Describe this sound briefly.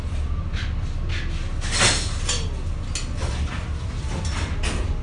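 Spoon and utensils clinking and knocking against plates and a glass jar over a steady low hum.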